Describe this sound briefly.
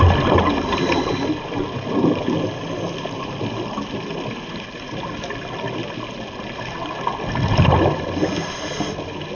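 Scuba diver breathing underwater through a regulator.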